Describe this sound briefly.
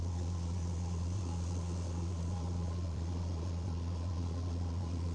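Cessna 182's six-cylinder piston engine and propeller droning steadily, heard from inside the cabin.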